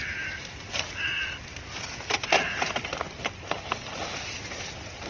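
Leaves rustling, with scattered small knocks and clicks, as a metal hook pole is worked through dense bushes. A bird calls three times in the background.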